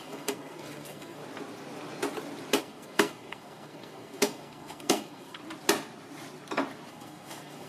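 Irregular sharp knocks and clatter, about eight in a few seconds, over a steady background hum.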